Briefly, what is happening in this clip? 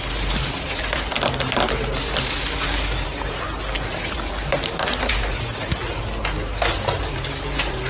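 Room tone with a steady low hum and scattered light clicks and taps, a few of them in quick pairs.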